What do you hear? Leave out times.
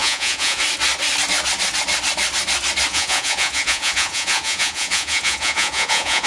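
Sandpaper rasping against the rusty steel blade of a foxtail handsaw in quick back-and-forth hand-sanding strokes, taking the rust off.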